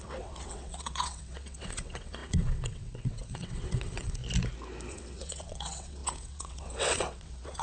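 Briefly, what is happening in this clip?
Close-miked chewing and biting of tteokbokki and fried snacks: wet clicks and crisp crunches in quick irregular succession over a steady low hum.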